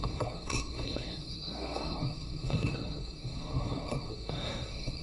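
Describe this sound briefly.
Metal clicks and taps of locking pliers on the brass sleeve and chrome group head of a La Pavoni lever espresso machine as the sleeve is turned into its threads.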